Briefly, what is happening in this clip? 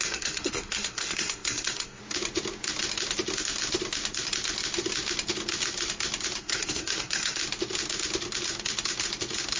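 Underwood long-bed manual typewriter being typed on rapidly: a dense run of keystroke clacks, freshly cleaned and oiled and working smoothly.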